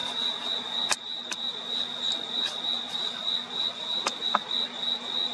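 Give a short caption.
Crickets chirping in a steady, high-pitched, pulsing trill, with a few sharp clicks and a faint low hum underneath.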